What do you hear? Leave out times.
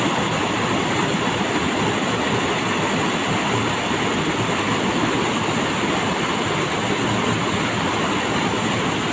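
Small waterfall pouring between boulders into a plunge pool: a loud, steady rush of splashing water.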